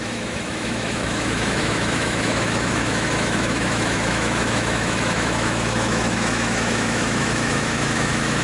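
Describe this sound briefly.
Tecumseh 8 hp single-cylinder four-stroke snowblower engine idling steadily. It runs without surging now that its clogged carburettor screw has been cleaned with carb cleaner.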